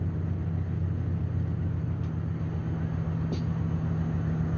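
Diesel engine of a Sri Lanka Railways Class S14 diesel multiple unit running with a steady low drone close by.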